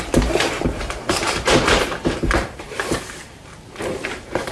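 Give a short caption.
Wooden picture frame knocking and scraping against a wall as it is fitted onto its nails by its hanging wire and shifted into place by hand.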